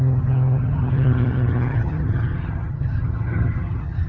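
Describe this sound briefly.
Single aerobatic display aircraft trailing smoke flies past low.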